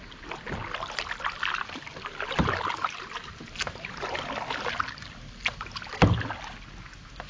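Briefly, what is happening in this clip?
Kayak paddles splashing through the water in irregular strokes, with dripping and swishing, and a few dull thumps, about four, spread through it.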